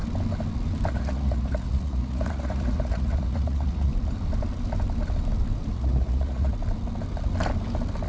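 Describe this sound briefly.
Steady low rumble of wind on the microphone and tyre noise from a moving early-1970s Peugeot UJ-10 ten-speed bicycle, with scattered light clicks and rattles from the bike.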